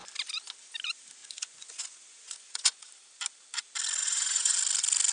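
Scattered light clicks and taps of a tape measure and wood being handled, then near the end a hand saw cutting through a thin wooden batten for about a second and a half.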